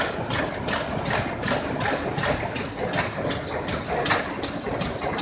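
Terry towel weaving loom running, its sharp clacks repeating evenly about three times a second over a steady mechanical din.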